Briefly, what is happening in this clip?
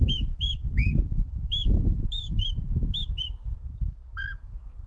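Finger whistling imitating duck calls.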